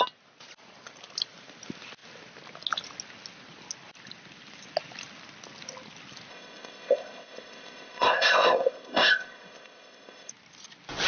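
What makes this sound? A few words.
hand saw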